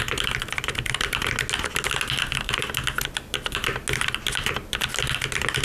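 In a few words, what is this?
mechanical keyboard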